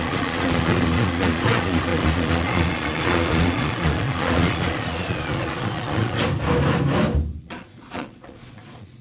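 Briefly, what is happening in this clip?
Battery-powered Milwaukee M12 drain snake running, its bulb-head cable spinning down a clogged bathtub drain.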